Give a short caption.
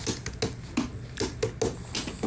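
Silicone pop-it fidget toys and other fidget toys handled and put down on a table: irregular runs of sharp clicks, taps and soft thuds.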